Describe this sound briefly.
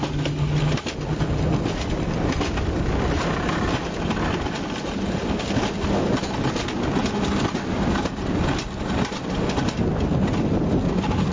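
Alpine coaster sled's wheels running fast along a tubular steel track: a loud, steady rumble with a low hum that rises and falls in pitch as the sled speeds up and slows through the curves.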